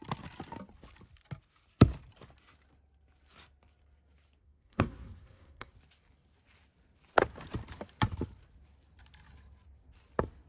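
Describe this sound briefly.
Axe chopping firewood.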